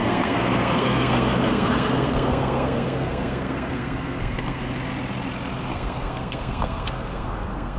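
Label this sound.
vehicle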